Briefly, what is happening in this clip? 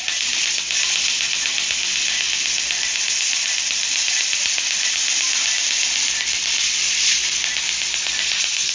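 Fotona LightWalker Er:YAG dental laser firing at a tooth: a rapid, even train of snapping pops as it cuts away tooth structure for a composite filling, over a steady hiss.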